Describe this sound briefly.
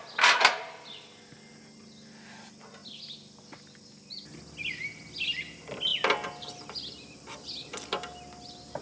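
Loud metal clanks of a tractor loader's skid-steer quick-attach locking levers being flipped shut on a grapple rake, four sharp strikes in quick succession. Later come lighter metallic clicks as hydraulic quick couplers are handled, with birds chirping.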